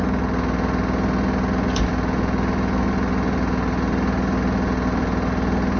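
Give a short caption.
Gorenje UseLogic front-loading washing machine on a spin-only cycle, the drum spinning at a steady speed with an even motor hum and whine.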